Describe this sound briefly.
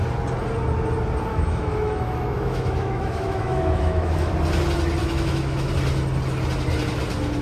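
A NovaBus LFS CNG city bus in motion, heard from on board. The Cummins ISL-G six-cylinder natural-gas engine and Allison six-speed automatic run with a steady low drone.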